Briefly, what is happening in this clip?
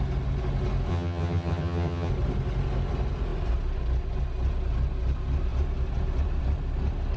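1930 Ford Model AA truck's four-cylinder flathead engine idling steadily, freshly started after standing.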